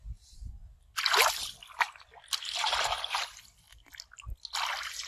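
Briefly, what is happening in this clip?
Bare feet wading through shallow muddy water.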